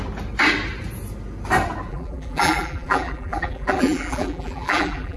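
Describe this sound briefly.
A wooden Wing Chun training dummy struck by a student's hands and forearms.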